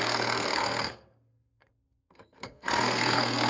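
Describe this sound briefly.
Cordless impact driver running at full speed, driving long heavy-duty screws through a sheet-metal electrical enclosure into the wall behind.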